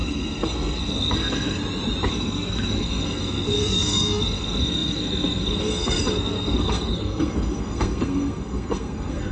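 Two coupled Class 350 Siemens Desiro electric multiple units rolling slowly past, wheels squealing on the rails in one steady high-pitched tone that breaks off about six and a half seconds in and comes back near the end. Under it runs a low rumble with irregular sharp clicks of wheels over rail joints.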